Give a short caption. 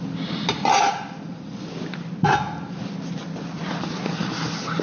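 Communion vessels clinking and knocking on the altar as they are cleared after communion. There are a few sharp clinks.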